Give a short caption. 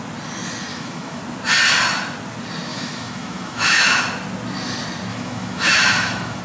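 A woman's hard breathing during a dumbbell chest press on an aerobic step.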